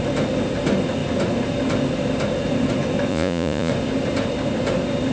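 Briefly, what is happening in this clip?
A 5.25-inch 1.2 MB floppy drive formatting a diskette under DOS. The head stepper ticks regularly as it moves track by track, over a steady hum.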